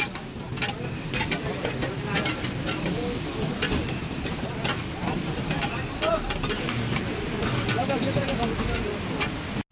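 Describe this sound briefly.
Minced mutton (keema) with tomatoes frying on a large flat iron griddle, sizzling steadily, with many sharp metallic clicks and clatter.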